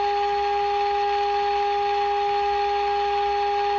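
Steady test tone with a faint hiss behind it from the Marconi 341 valve radio's speaker, as the radio reproduces the 455 kHz alignment signal fed into it. The IF transformers are being tuned to peak this tone's output.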